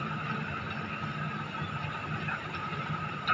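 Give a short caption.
Amphibious excavator's diesel engine running steadily while it works, with a few faint knocks now and then.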